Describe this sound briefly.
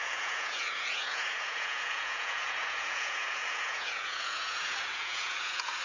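Abrasive work on a steel tail-light cover, sanding and filing a hard-soldered repair patch flat: long stretches of steady grinding and rubbing noise.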